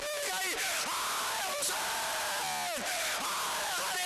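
A man's voice lamenting in long, loud, falling cries into a microphone and PA system, mixed with a crowd of mourners crying out.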